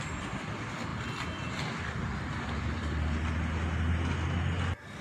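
Concrete pump machinery running steadily during a slab pour, with a low engine hum that grows stronger about halfway through. The sound cuts off suddenly about five seconds in.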